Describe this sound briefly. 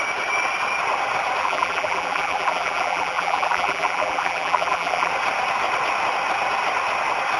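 Model BNSF GE AC6000CW diesel locomotive running slowly along the track, a steady engine-like drone with a light rattle.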